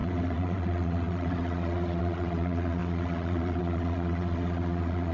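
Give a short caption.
An engine running steadily at a constant speed: an even low hum with a few fixed higher tones over it.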